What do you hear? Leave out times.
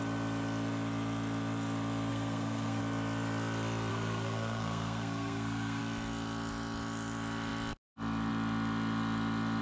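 Portable 4000 psi (300 bar) electric high-pressure air compressor running steadily with a constant humming drone while filling a scuba tank.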